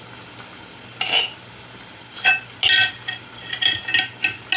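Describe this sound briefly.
A handful of short clinks and taps of a metal spoon and hands against a glass mixing bowl holding mashed ripe plantain dough, as the dough is scooped out.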